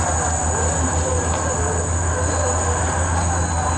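T1H2 remote-controlled helicopter tug's drive running as it eases a helicopter onto its cradles: a steady low hum with a rapid even pulse, and a faint steady high-pitched tone above it.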